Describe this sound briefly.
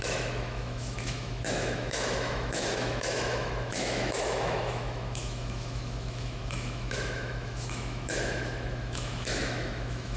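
Pickleball paddles striking a plastic pickleball back and forth in a rally.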